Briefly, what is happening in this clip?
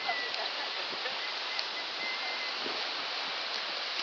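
Small surf waves washing in over a flat sandy beach, a steady rushing hiss of water without a break.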